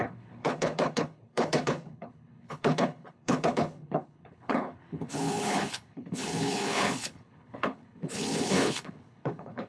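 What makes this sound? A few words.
cordless drill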